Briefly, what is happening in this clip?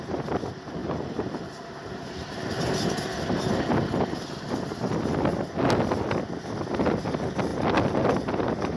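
Noise of a moving road vehicle with wind buffeting the microphone: loud and uneven, swelling and dipping irregularly, with short sharp gusts.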